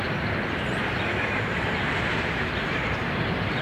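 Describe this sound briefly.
Freight train of covered hopper wagons rolling past, with a steady noise of steel wheels running on the rails.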